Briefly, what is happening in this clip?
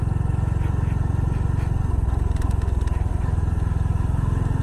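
Motorcycle engine running steadily while riding, heard from on board over a steady rush of noise.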